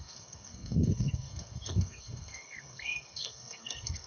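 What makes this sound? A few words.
birds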